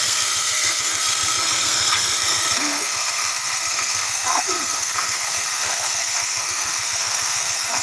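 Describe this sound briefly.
Woodworking band saw running and cutting through timber, a steady motor hum with the hiss of the blade in the wood.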